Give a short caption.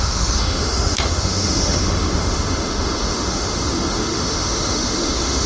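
Steady rush of flowing river water mixed with wind on the microphone.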